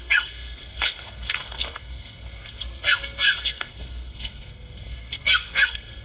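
Small dog barking in a string of short, sharp, high-pitched yaps, often in pairs. Near the end it gives way to a steady low rumble.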